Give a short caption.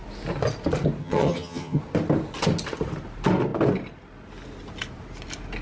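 Hard plastic Playmobil toy pieces, a bathtub and figure, clicking and knocking against each other as they are handled.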